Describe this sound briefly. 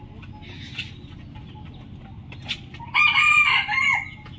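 A rooster crowing.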